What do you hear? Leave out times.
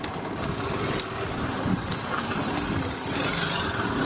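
Continuous rumble and rattle of a two-wheeler ridden over a rough gravel track, with wind rushing over the phone microphone.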